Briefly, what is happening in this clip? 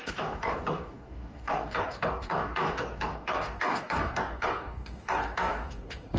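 Pneumatic upholstery staple gun firing staples into a sofa frame.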